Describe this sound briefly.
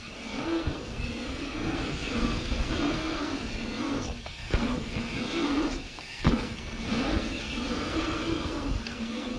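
Mountain bike's knobby tyres humming on a paved pump track.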